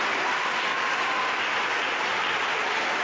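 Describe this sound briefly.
Large audience applauding steadily, a dense clapping ovation with a few voices calling out in it.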